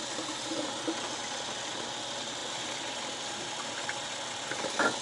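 Hot water running from a sink faucet into an open plastic freezer bag: a steady splashing hiss, with one short, sharper sound about five seconds in.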